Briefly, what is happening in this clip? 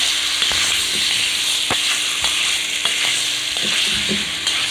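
Marinated chicken pieces sizzling in hot mustard oil with fried onions in a kadai, stirred and turned with a metal spatula that scrapes the pan now and then.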